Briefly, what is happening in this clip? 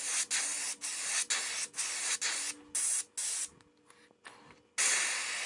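Gravity-feed airbrush spraying paint: a steady hiss of air that stops and starts many times.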